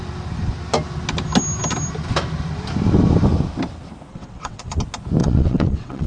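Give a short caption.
Socket ratchet clicking in short runs, with metal clunks of tool and hand work on the bolts of a Harley-Davidson Road Glide's front fairing.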